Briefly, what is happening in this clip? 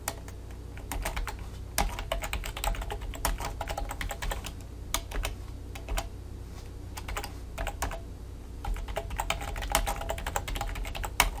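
Typing on a computer keyboard: keystrokes in quick, irregular runs with short pauses, over a steady low hum.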